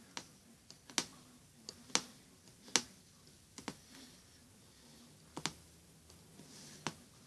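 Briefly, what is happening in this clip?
Punch needle pushing black thread through cloth stretched tight on a wooden embroidery hoop, making a sharp tick with each stroke.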